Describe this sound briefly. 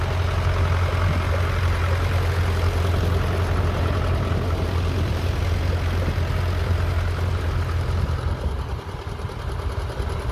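Massey Ferguson 35 tractor's engine running steadily under load as it pulls a mounted plough through the ground.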